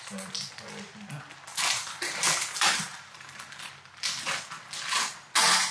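Plastic packaging crinkling and rustling as an electric coolant pump and its bracket are unwrapped by hand, with a sharp snap near the end.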